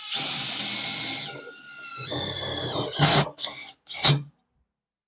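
DeWalt DCF850 brushless impact driver driving a large washer-head screw into a metal bar. It runs with a high, steady whine for about three seconds, then gives three short bursts as the screw seats, and stops well before the end.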